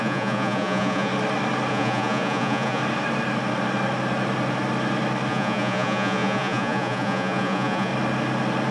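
Steady machinery drone: an unbroken low hum made of several steady tones over a hiss. The uploader attributes it to construction or renovation work inside an office building.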